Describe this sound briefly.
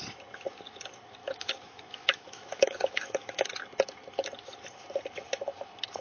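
Hands working a front-loading washer's rubber door seal into place: scattered small clicks, taps and rubbing as the rubber is pushed and popped onto the metal lip, with a faint steady hum behind.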